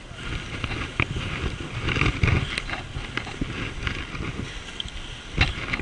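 Snow scraping and crunching under a seated body sliding down a snow chute, in uneven, grating bursts with a few sharp clicks.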